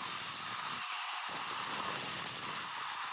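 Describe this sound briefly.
Electric miter saw running steadily with a high whine as it crosscuts a stack of wooden strips into small blocks.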